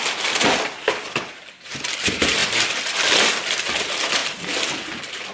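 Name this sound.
tissue paper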